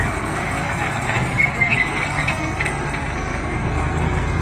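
Heavy container truck driving slowly past, its diesel engine running and tyres on a rough road. A few short high-pitched sounds stand out about two seconds in.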